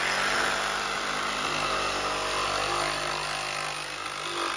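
Milwaukee M18 Fuel Hackzall one-handed reciprocating saw starting up about a third of half a second in and cutting through copper pipe, running at a steady speed.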